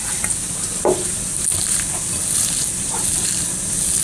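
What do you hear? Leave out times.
A hand mixes mashed boiled potato with sliced onion and chopped coriander in a glass bowl, giving soft squishing and scattered light clicks.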